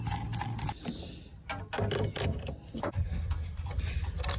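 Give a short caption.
Scattered clicks and light metallic clatter from handling a small LED light bar, its mounting bracket and bolt hardware.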